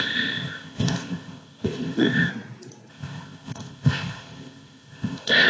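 A handful of faint, separate clicks of a computer mouse, about five spread over several seconds, with faint room noise between them.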